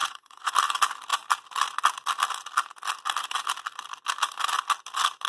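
A Rubik's 2.0 3x3 cube turned rapidly by hand: its plastic layers click and scrape in a dense, fast rattle that stops just before the end. The turning is really loud and crunchy and not smooth, even with the cube lubed with Maru Lube.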